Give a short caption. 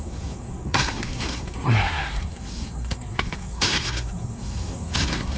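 A ratchet wrench clicking and clinking on the engine oil drain bolt of a Subaru WRX STI (EJ20) as the bolt is loosened to drain the oil.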